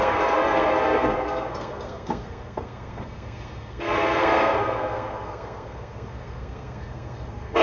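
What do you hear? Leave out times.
BNSF diesel locomotive's air horn sounding a series of long and short blasts that grow louder as the train approaches.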